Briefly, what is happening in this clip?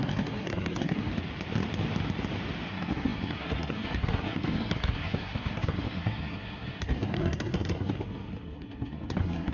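Large fireworks display going off nonstop.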